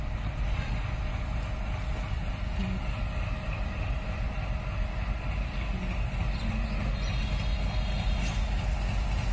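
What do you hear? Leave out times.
Diesel locomotive hauling a passenger train out of the station, its engine running in a steady low rumble as it draws near.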